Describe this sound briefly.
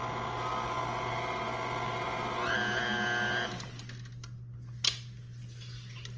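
KitchenAid tilt-head stand mixer's motor whining steadily as its wire whip beats a thick carrot cake batter.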